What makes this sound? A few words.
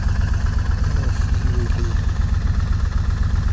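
motorcycle engine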